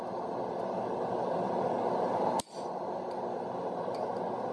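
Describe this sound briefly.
Hammer blows on a hand-held chisel set into a forged steel leaf on the anvil, cutting its veins.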